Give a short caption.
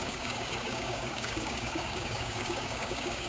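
Koi pond water running steadily, a continuous trickle and splash of flowing water.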